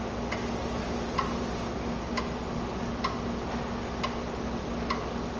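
A clock ticking faintly, about once a second, over a low steady hum.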